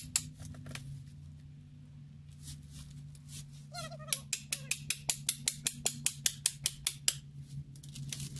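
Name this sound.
hand saw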